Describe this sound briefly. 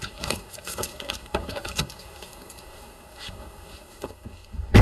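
Keys jangling with small clicks and rattles as someone handles a car's keys and door.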